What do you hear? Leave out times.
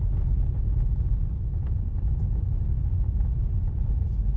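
Mazda RX-8's twin-rotor rotary engine and road noise heard from inside the cabin while driving slowly on a snowy road: a steady low rumble with faint scattered clicks.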